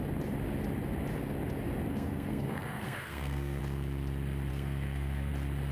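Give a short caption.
Single-engine light aircraft's engine and propeller droning steadily inside the cabin, with wind noise through the open door.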